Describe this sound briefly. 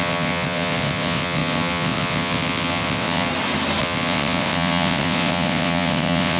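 A 460 cubic-inch Ford big-block V8 with headers and two-chamber Flowmaster mufflers, idling steadily.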